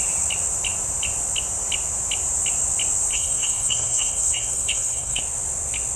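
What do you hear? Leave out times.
Insects shrilling steadily at a high pitch.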